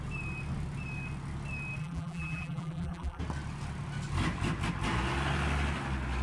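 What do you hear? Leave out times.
A truck's reversing alarm beeping.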